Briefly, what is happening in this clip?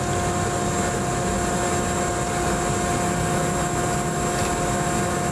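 Cabin noise beside the Boeing 717-200's rear-mounted Rolls-Royce BR715 turbofan as the jet taxis. The engine gives a steady whine made of several constant tones over a low rumble, heard from inside the cabin.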